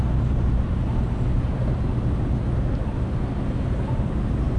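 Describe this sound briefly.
Steady low rumble of wind on the microphone, mixed with street and traffic noise, picked up while riding a bicycle.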